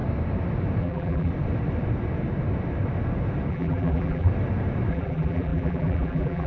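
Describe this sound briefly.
Steady road noise inside a vehicle cruising on a highway: a low, even rumble of tyres, engine and wind heard through the cabin.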